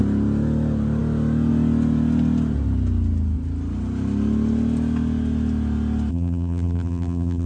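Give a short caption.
Side-by-side utility vehicle's engine running as it drives, its pitch rising and falling with the throttle, heard from inside the open cab.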